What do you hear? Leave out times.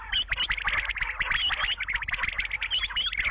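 Common quail calling in a dense, rapid run of clicking, chattering notes.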